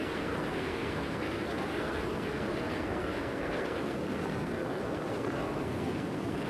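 Steady rumble of a boat underway at low speed: the motor running with the rush of water and air past the hull, at an even level throughout.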